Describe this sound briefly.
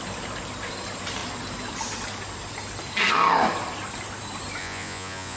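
Monkey screams over a steady rainforest background hiss.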